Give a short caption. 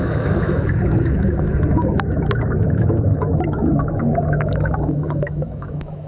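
Underwater sound of a scuba diver's exhaled air bubbles, a loud, low gurgling noise with scattered sharp clicks.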